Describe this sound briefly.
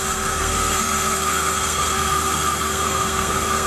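Band sawmill running without cutting: a steady, unchanging machine hum with a high whine over it.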